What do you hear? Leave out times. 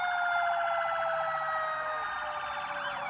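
Fire truck sirens.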